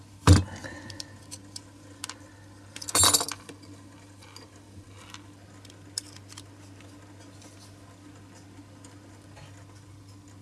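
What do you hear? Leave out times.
Small metal clicks, clinks and knocks from handling a Lesney Matchbox diecast car body and its baseplate with pliers, with a few sharper knocks and a short rattle of small parts, over a faint steady hum.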